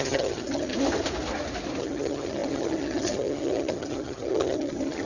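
Homing pigeons cooing together inside the loft: many overlapping low coos that rise and fall, with scattered faint clicks.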